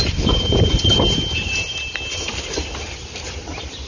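Soft taps and knocks from crows hopping and pecking about on a metal mesh porch table and railing, mostly in the first second or so, then quieter.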